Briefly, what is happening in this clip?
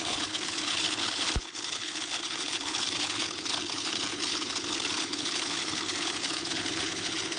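Countertop blender running, blending avocado, milk and ice into a shake.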